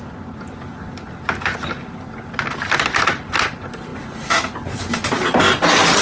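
Light plastic clicks and taps as a fischertechnik plastic windmill piece is pushed onto a gear's axle, several in a cluster, then a louder rustle of handling the parts near the end.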